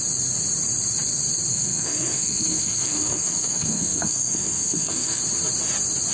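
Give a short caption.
Chorus of forest insects: a steady, high-pitched shrilling.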